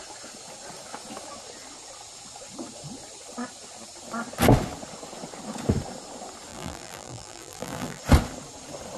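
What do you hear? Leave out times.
Dry leaf thatch crackling and rustling under hands and knees.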